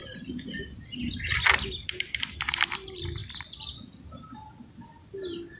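Crickets chirping in a steady high-pitched pulsing trill. About one and a half seconds in there is one sharp click, then a quick run of four or five more.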